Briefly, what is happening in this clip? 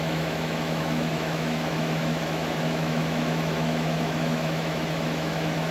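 Aquarium pump humming steadily, with an even hiss of moving water and bubbles.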